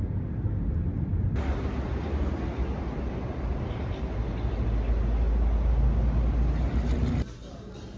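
Steady low rumble of car road noise inside a moving car. About one and a half seconds in, it gives way to a louder low outdoor rumble, and near the end it drops to the quieter sound of a shop interior.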